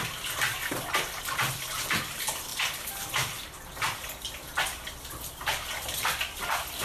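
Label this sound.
water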